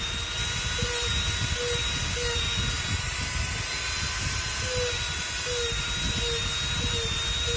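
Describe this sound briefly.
Handheld rotary tool running at high speed while its small bit carves foam: a steady high whine over a low rumble.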